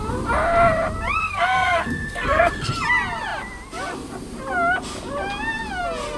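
Newborn puppy crying: a string of short, high squeals, each rising and falling in pitch, about one or two a second.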